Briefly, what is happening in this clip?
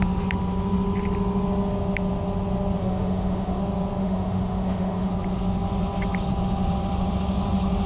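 Self-propelled forage harvester running as it chops standing maize, a steady whining drone.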